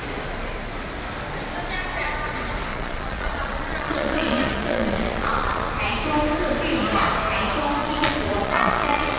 Xinyi District, Taipei City, Taiwan - SoundWalk